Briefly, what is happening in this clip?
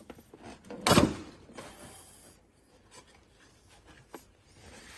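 Hand-work on fuel injector parts in an engine bay: small clicks and rubbing of plastic and metal parts.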